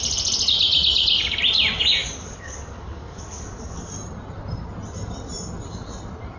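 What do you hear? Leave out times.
Birds calling.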